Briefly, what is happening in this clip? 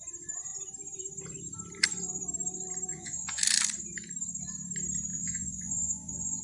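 Insects trilling in a steady high drone, with scattered short bird chirps.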